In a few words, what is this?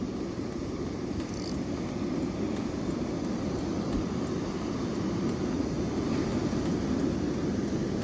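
surf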